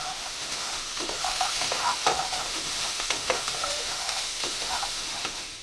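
Fried soya chunks sizzling in a nonstick kadhai as a wooden spatula stirs them, with short scrapes and taps of the spatula against the pan. The sizzle dies down near the end.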